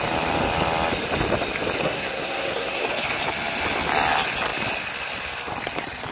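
Peugeot 103 moped's freshly rebuilt single-cylinder two-stroke engine running steadily on one of its first test runs, easing off slightly near the end.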